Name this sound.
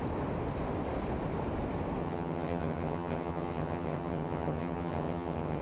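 rapids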